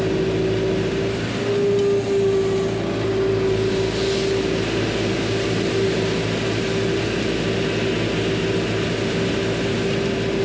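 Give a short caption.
Farm machine's engine running steadily while scraping up manure.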